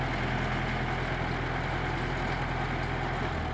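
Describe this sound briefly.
Yanmar EF725T tractor's diesel engine running steadily while driving a mini round baler through its PTO, its note shifting a few times. A few sharp clicks from the machinery stand out over the running.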